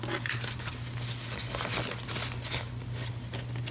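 Paper banknotes rustling and crinkling as they are picked up, shuffled and counted by hand, in scattered soft flicks, over a faint steady low hum.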